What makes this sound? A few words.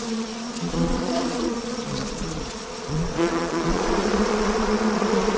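bees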